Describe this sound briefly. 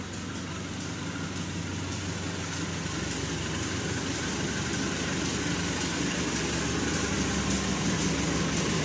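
Diesel-electric locomotive CC 201 (a GE U20C type) pulling out and passing close by with its coaches, the engine running steadily under load.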